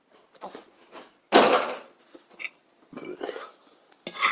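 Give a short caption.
Close-miked eating: biting and chewing food, with irregular clicks, rustles and clinks, and a few sharper knocks now and then.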